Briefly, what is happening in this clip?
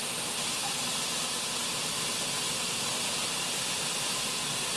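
MM2012A double belt sanding machine running, its abrasive belts giving a loud, steady hissing rush.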